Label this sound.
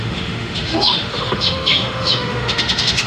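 chicken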